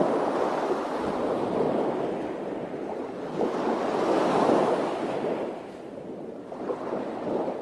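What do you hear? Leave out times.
Small sea waves breaking and washing up a sandy beach.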